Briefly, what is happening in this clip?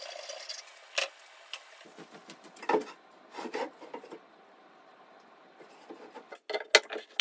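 Bar clamps and wood being handled during a glue-up of an oak end-grain cutting board: irregular clicks, knocks and scraping of metal on wood.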